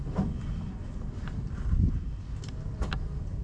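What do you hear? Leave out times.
Steady low rumble of an indoor airsoft arena, with a few sharp clicks scattered through it.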